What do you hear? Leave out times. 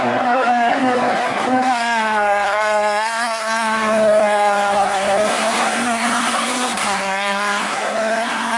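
Renault Clio Maxi rally car's four-cylinder engine driven hard at high revs, the pitch climbing and dropping again and again through gear changes and lifts.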